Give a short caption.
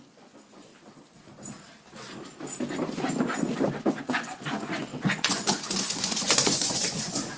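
A Cavachon and a Yorkshire terrier playing together, with scuffling and quick clicks of paws on a laminate floor.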